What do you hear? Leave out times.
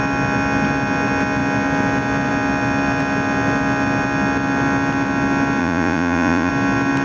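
Airbus A319 jet airliner climbing after takeoff, heard from inside the passenger cabin: the steady roar of the engines and airflow, with several steady tones over it and a strong low hum.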